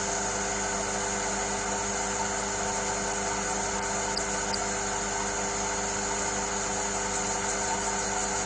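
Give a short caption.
Large Chinese-made lathe running with a steady mechanical hum.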